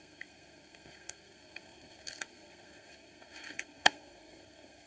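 A cat biting and chewing a freshly killed mouse: faint, irregular crunching and small clicks, with one sharper click about four seconds in.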